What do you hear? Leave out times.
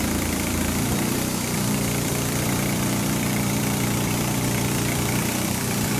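Norwood portable band sawmill running, its blade cutting through a black walnut log with a dense hiss over the engine.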